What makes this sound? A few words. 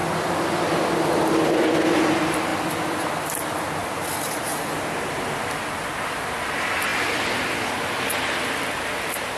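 traffic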